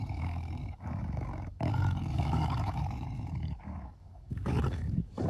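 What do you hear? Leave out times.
Tiger roaring in a long series of rough calls with brief breaks between them.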